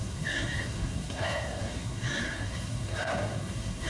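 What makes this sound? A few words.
breathing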